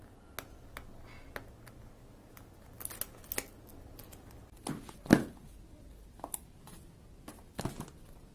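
Hands handling and working open a smartphone's cardboard retail box over plastic packing: faint, scattered rustles, scrapes and taps of cardboard and plastic, the loudest about five seconds in.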